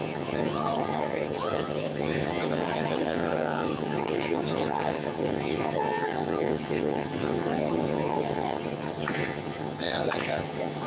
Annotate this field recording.
Into a quiet park, girl scouts playing and a drone filming her.